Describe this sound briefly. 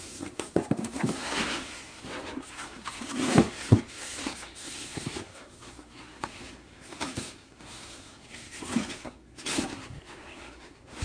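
Handling and unpacking of a long cardboard soundbar box, with irregular scrapes, knocks and rustles of cardboard, foam and tissue-paper packing.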